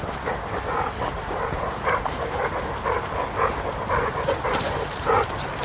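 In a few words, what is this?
dog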